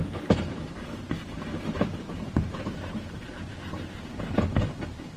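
Chalk writing on a chalkboard: faint, irregular taps and short scrapes of the chalk strokes as letters are written.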